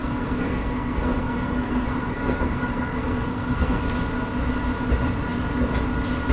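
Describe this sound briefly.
Diesel railcar running along the track, heard from the cab.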